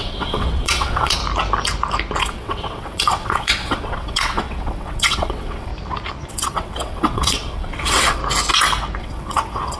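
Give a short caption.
Close-miked eating sounds: wet chewing with many short lip smacks and mouth clicks as fufu and goat meat are eaten by hand.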